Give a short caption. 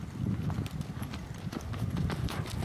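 Hoofbeats of a paint gelding loping on a sand arena: dull thuds in an uneven rhythm that grow louder as the horse comes close, with sharp clicks over the top.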